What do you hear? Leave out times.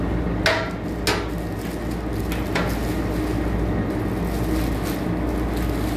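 A plastic-wrapped electric plancha grill plate and its lid being handled on a countertop.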